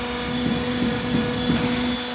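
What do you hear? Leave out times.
Fan flanging machine running with a steady motor hum.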